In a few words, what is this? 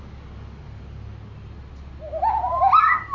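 myna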